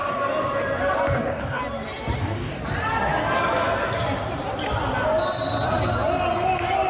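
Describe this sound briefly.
A volleyball rally in a gym: the ball is served and struck and hits the floor, while players and spectators call out, all echoing in the large hall.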